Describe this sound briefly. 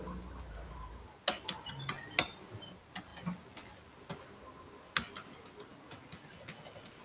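Computer keyboard typing: irregular bursts of keystrokes with short pauses between them.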